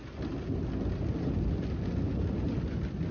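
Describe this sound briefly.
Rain falling, with deep rolling rumbles of thunder that swell and fade several times.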